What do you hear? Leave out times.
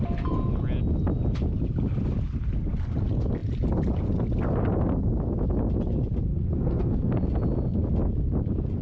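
Wind buffeting a microphone whose wind cover has come apart.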